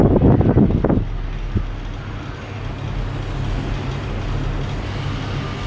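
Rapid percussive hand strikes of a face massage, a quick run of slaps that stops about a second in, leaving a steady low hum.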